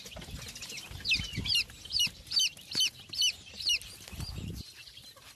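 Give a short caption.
Newly hatched Rhode Island Red and Sasso cross chicks peeping.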